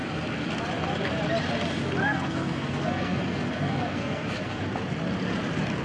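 Crowd of many people talking at once: a steady babble of overlapping voices with no single speaker standing out, over a low steady hum.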